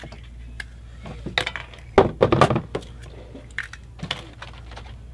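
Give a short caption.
Hen's eggs being cracked two at a time, as fast as possible: a series of sharp, irregular shell cracks.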